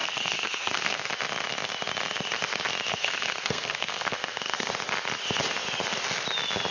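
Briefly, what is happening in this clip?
Finale of consumer fireworks, with missile bases and cakes firing: a dense, continuous crackling and popping.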